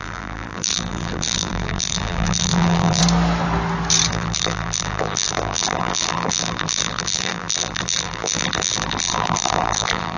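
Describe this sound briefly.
Ratchet wrench clicking steadily as it is swung back and forth to loosen a rear brake caliper bolt.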